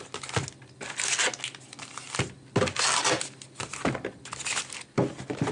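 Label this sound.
card pack wrapper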